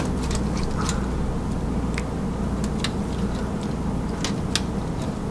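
Scattered light clicks and taps of a silicone basting brush working a sauce onto meat, knocking against a glass bowl and a foil-lined dish, over a steady low hum.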